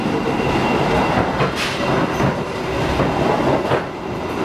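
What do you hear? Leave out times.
Running noise inside a moving passenger coach, a 2016 INKA executive car: a steady rumble of the wheels on the rails, with scattered clicks from the track.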